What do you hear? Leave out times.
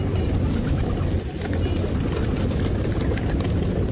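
A flock of feral pigeons cooing steadily at close range, with scattered sharp clicks of beaks pecking seed on concrete and the flutter of wings.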